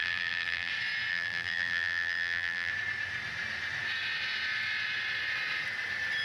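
HO-scale Kato GE AC4400CW model locomotive's DCC sound decoder playing diesel engine sound through its small speaker, with a steady high whine. A brighter hiss swells and fades a few times over the running of the train.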